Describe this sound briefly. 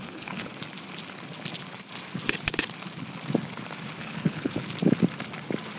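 Crackling, rattling noise of a bicycle ride on asphalt, with scattered small knocks and clicks. Two short high squeaks.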